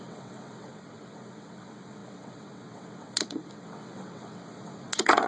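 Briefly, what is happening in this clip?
Balls on a tabletop mini pool table clacking against each other and the rails as a cat paws them, with some dropping into the pockets. The knocks come in about six short clusters.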